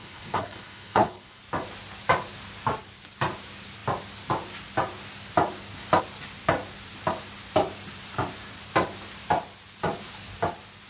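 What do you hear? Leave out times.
A tennis ball tapped up off a tennis racket's strings in keep-ups.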